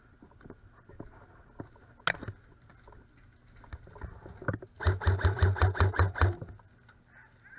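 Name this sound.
airsoft gun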